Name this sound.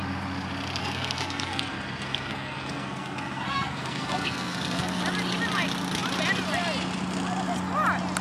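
whistle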